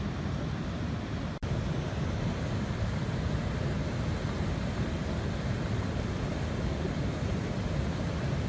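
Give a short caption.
Muddy stormwater runoff rushing through a flooded desert wash and pouring over a road crossing: a steady, heavy rushing of water.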